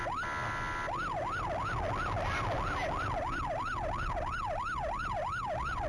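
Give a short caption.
Police siren, loud, first in a two-tone hi-lo pattern.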